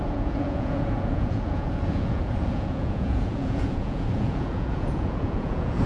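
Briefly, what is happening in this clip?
Container freight train's wagons rolling past on the rails.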